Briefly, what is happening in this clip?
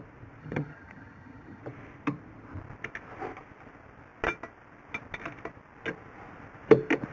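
Two steel 17 mm open-end wrenches clinking and knocking on the nuts and bolts of the transmission-to-shaft coupling while the nuts are being loosened: a string of irregular sharp metallic clicks.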